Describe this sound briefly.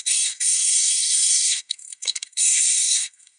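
Small electric grinder run in about five short bursts, breaking biscuits down into crumbs, each burst starting and stopping abruptly. Light clicks and knocks come before the grinding starts.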